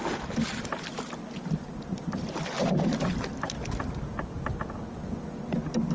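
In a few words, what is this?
fish splashing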